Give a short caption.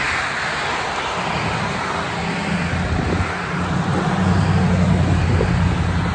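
Road traffic passing.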